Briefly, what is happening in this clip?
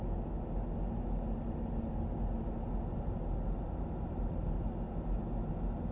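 Toyota Tacoma pickup driving at about 35 mph: steady engine and road drone.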